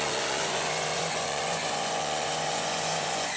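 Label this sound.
tractor engine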